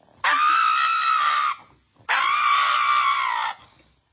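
Pug screaming in protest while its nails are trimmed: two long, high wails, each lasting over a second, one after the other.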